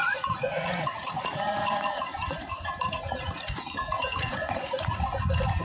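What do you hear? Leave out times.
Grazing flock of sheep and goats, their neck bells clinking and ringing continuously in many overlapping tones, with occasional bleats.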